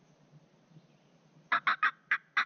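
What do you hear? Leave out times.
Turkey mouth call worked hard.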